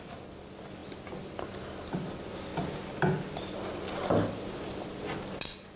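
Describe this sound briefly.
Close-miked eating of jjapagetti noodles: chewing and slurping mouth noises with a few sharp clicks of chopsticks against porcelain plates and bowls.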